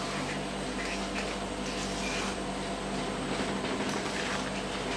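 Wire whisk stirring thick chocolate and ground-almond cake batter in a stainless steel bowl, a steady soft scraping, over a steady low hum.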